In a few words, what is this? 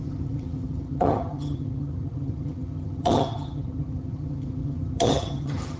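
darts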